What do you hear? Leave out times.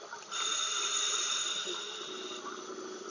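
Scuba regulator breathing heard underwater: a rushing gurgle of exhaled bubbles alternates with a high hiss of air drawn through the demand valve.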